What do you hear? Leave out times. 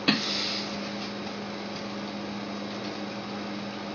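Steady low electrical hum over faint room noise.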